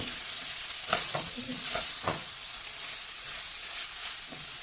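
A spoon stirring minced mutton keema in a hot pot, the meat sizzling steadily, with several knocks and scrapes of the spoon against the pot in the first half.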